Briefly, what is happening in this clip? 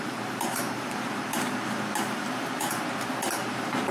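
Fish simmering in a bubbling sauce in an aluminium saucepan on a gas burner, with the metal spoon clinking against the pan again and again as the sauce is spooned over the fish.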